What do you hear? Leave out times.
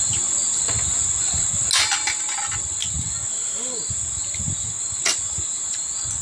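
Insects chirring in a steady, high, continuous trill. Under it are soft chewing and eating sounds, and a few sharp clicks.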